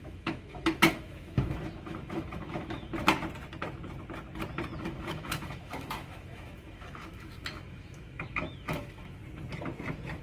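Irregular light clicks and knocks of a screwdriver and hands working on the metal and plastic parts of a gas water heater's pilot and ignition assembly, with a faint steady hum underneath.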